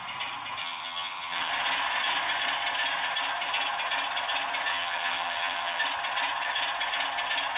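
Model train running on the layout's track, a steady clattering rattle of small wheels and motor that gets louder about one and a half seconds in.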